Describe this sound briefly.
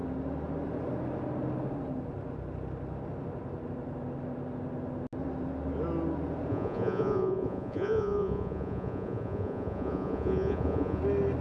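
Engine and road noise inside a moving car's cabin, with indistinct voices in the background.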